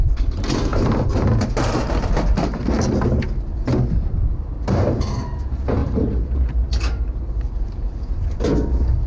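Sheet metal of a scrap washing machine scraping and clanking as it is worked apart by hand, with several sharp metallic knocks, over a steady low rumble.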